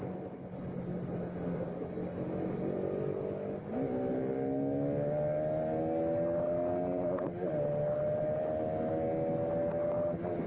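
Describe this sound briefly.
Bajaj Pulsar RS200's single-cylinder engine heard from the saddle while riding.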